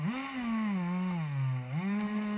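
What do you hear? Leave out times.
RC jet boat's motor running hard with a steady whine, its pitch dipping sharply and climbing back as the throttle is eased and reopened.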